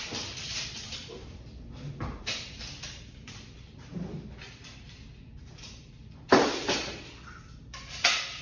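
Strikes and footwork at a freestanding punching bag in a garage: quiet room sound broken by scattered sharp slaps and hits, the two loudest about six and eight seconds in.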